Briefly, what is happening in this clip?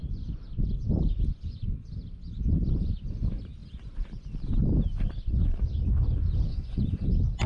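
Wind rumbling on an outdoor camera microphone in uneven gusts, with irregular knocks from the camera being handled and from footsteps on a dirt road.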